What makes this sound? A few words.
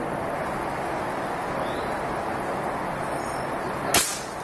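air rifle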